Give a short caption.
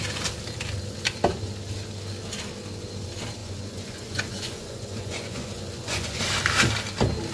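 Wooden spatula stirring sugar-coated peanuts in a metal pan, the nuts rattling and scraping in irregular bursts, with a faint steady low hum beneath. The sugar has set into a dry crystallized coating on the nuts.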